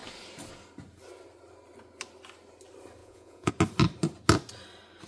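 Handling noises from a folding phone and its charging cable being put down on a worktop: a single click, then a quick run of about five sharp knocks and clicks about three and a half seconds in.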